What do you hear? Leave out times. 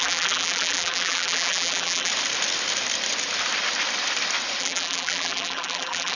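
Steady rushing wind on a bicycle-mounted camera's microphone, mixed with road and tyre noise, as a road bike rides at speed on a highway.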